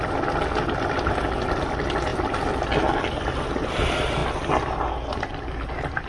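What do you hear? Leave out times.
Pot of eru soup simmering with a steady bubbling while a spatula stirs through the leaves and broth.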